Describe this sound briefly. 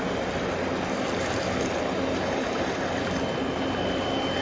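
Steady wash of water as a large container ship passes close by, with a faint steady high tone throughout.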